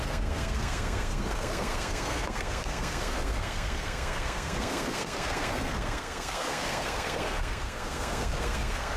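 Steady wind buffeting the microphone, with a rushing outdoor background, and a single sharp click a little under two and a half seconds in.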